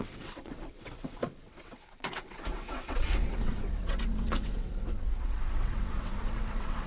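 Keys and switch clicks, then the Moke's engine is started about two and a half seconds in and settles into a steady idle.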